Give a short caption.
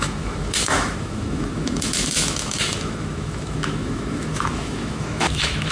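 Small plastic tubes and a plastic bag of foam beads being handled.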